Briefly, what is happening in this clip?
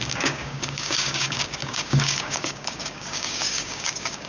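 Origami paper crinkling and crackling as the folded model is opened up and creased by hand.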